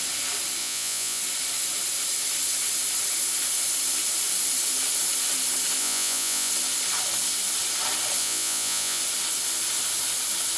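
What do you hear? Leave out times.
Oxy-fuel cutting torch cutting through steel pipe.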